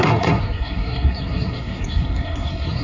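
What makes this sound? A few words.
flint and steel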